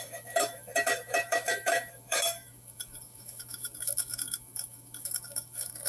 Sound effects > Objects / House appliances
Glass Scratching Sounds
Scratching a tall fancy (not a wine glass) glass cup sounds 0:00 Scratching the glass with my nails 0:07 I put the glass on my wooden tv stand 0:08 I rub the glass against my wooden tv stand 0:13 I rub the glass against a vase on my tv stand 0:17 Scratching the glass with my nails 0:23 ending the recording (sounds like a camera shot?) Original
scratching-glass, scratchingglass, glass-scratching